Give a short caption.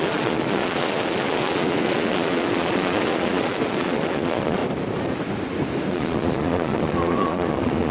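Ocean surf breaking and washing up the beach, a steady rushing, with wind buffeting the microphone.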